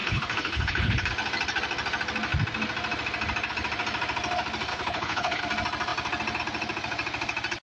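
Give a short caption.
Single-cylinder diesel engine of a walk-behind power tiller running under load, its cage wheels churning a flooded paddy field.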